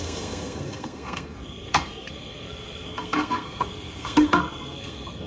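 Metal pots and utensils knocking and clinking several times while cooking, with short ringing after the louder hits. A running tap stops about a second in, and a faint steady high tone sounds underneath.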